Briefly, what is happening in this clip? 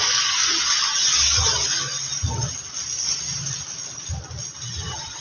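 Pancake batter sizzling in a hot frying pan as more is ladled on and spread with a metal ladle, with soft strokes of the ladle against the pan.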